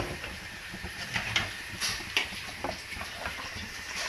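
A metal spoon scraping and clicking against a pan as cooked spaghetti is lifted out and served, several short knocks over a faint steady hiss.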